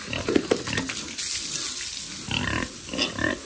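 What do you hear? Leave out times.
Pigs grunting and squealing around a running water hose.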